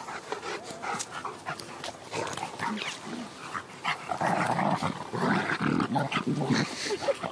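Dogs playing together, making short dog sounds that grow louder and busier in the second half, with scattered sharp clicks throughout.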